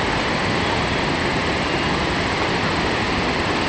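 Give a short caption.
Waterfall rushing: the constant, even rush of Niagara's Horseshoe Falls pouring over its brink, with no let-up.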